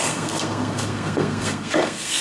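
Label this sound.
brush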